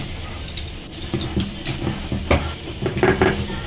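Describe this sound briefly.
Wet hand patting and pressing a soft, sticky palm-pulp and rice mixture flat in a steel plate: irregular soft squishy pats.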